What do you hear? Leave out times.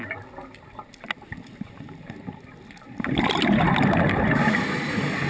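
Muffled underwater water noise around a swimming spearfisher, rising and falling in several surges with quieter stretches between.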